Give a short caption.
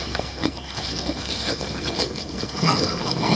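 French bulldog puppies snuffling and giving small whimpers as they nose at the water of a plastic paddling pool, with irregular soft clicks and knocks throughout, over a steady high-pitched hiss in the background.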